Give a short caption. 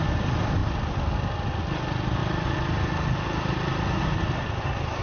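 Motorbike riding along a road, its engine running steadily under a heavy low rumble of wind on the microphone.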